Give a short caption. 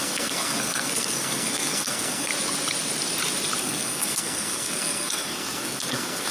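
People eating cooked softshell turtle with their hands: chewing, with many small irregular mouth clicks and bone-picking sounds over a steady background hiss.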